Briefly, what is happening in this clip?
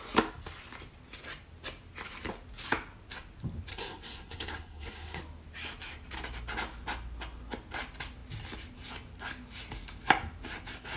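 Ink pad dabbed and rubbed along the edges of a sheet of patterned paper to ink them: a long run of faint, irregular taps with light scraping.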